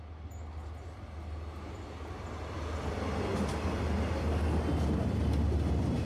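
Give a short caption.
Diesel-hauled freight train passing close by: a low drone from the DD51 and DF200 diesel locomotives as they approach and go by.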